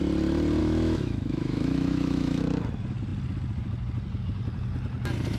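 Honda CRF230 dirt bike's single-cylinder four-stroke engine running on the throttle, its pitch stepping down about a second in, then dropping about two and a half seconds in to a lower, uneven running as the throttle comes off.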